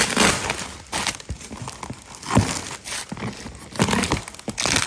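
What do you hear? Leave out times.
Plastic packing tape and a woven plastic sack being torn and crinkled by hand as a parcel is unwrapped.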